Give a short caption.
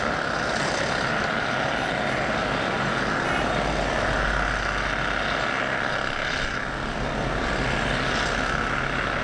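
Jet aircraft engines running, a steady rushing noise with a faint whine in it.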